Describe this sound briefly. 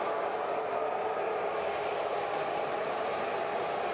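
Several O-gauge three-rail model trains running at once: a steady, even whir of electric motors and gears with the wheels running on the metal track.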